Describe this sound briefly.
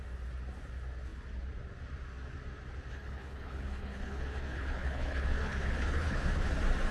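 A van driving slowly along a cobbled street, its engine running and its tyres rumbling over the cobbles.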